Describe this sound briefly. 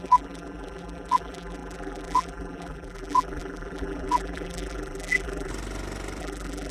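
Old film projector running with a steady mechanical clatter, under a film-leader countdown.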